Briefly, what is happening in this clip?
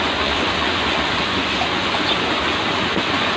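Steady, even background hiss.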